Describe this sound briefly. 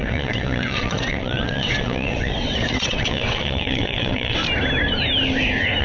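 Several birds chirping and trilling.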